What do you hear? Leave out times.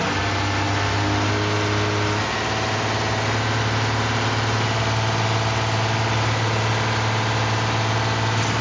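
Bosch diesel injection-pump test bench running, its drive motor turning an in-line injection pump that sprays diesel into the measuring glasses.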